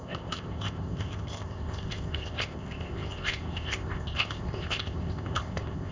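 Close-miked chewing of boiled seafood, with short wet mouth clicks and smacks at an irregular pace.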